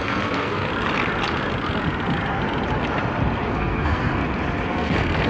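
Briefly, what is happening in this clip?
Bicycle riding over paving and wooden boards: steady tyre and road noise with a few sharp knocks.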